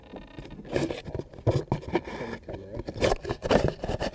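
Hands rubbing, scraping and knocking on a model plane and its onboard camera, right up against the camera's own microphone: a run of irregular rustles and knocks, the loudest about three and a half seconds in.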